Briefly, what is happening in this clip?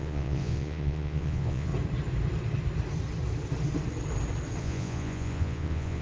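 Train running on the rails, heard from on board: a steady low rumble.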